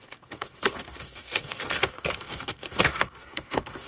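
Pokémon Blastoise VMAX Battle Box, cardboard packaging being handled and opened: rapid, irregular rustling, scraping and small clicks.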